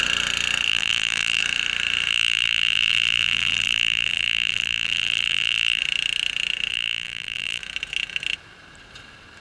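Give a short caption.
Homemade six-wheeled Craftsman garden tractor's engine running as it plows snow, with a steady high whine over its note.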